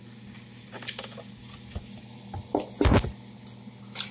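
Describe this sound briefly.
Scattered clinks, taps and knocks of food containers and cutlery being handled during a meal.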